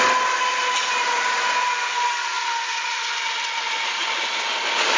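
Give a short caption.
CN freight train cars rolling past with the clickety-clack of wheels over rail joints.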